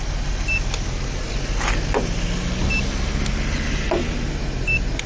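Paint thickness gauge beeping three times, about two seconds apart, as it takes readings on a car's bonnet, with faint clicks of the probe touching the panel, over a steady low hum.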